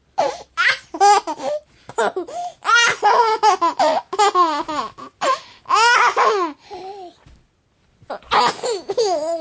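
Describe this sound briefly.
A baby laughing in repeated bouts of high-pitched giggles.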